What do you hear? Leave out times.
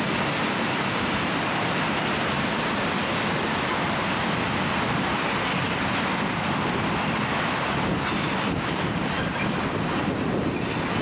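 Loaded container wagons of a freight train rolling past close by: a steady rumble of wheels on rail.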